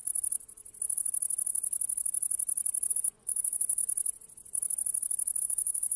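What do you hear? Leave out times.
A bush-cricket (grasshopper) singing.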